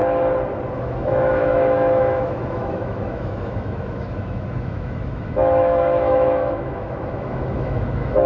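Approaching freight train's diesel locomotive sounding its multi-tone air horn, loud: two long blasts, a pause of about three seconds, then another long blast and a short one near the end. A steady low rumble of the train runs underneath.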